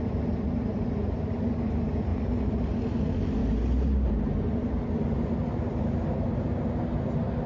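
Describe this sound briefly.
Steady mechanical drone with a constant low hum, like a running engine, holding level throughout.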